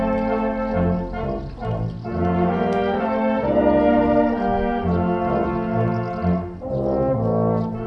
Funeral at Krásná Hora - Brass band during the funeral ceremony
Before the funeral procession departed from the church to the graveyard the brass band plays several songs.
Krásná Hora, Czech Republic, 19 August 2013, 12:39